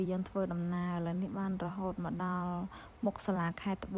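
A single voice singing or chanting, with short broken phrases and a couple of long held, level notes, over a faint, steady high-pitched insect buzz.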